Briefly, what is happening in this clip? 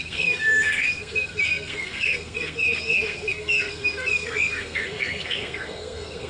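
Birds chirping outdoors.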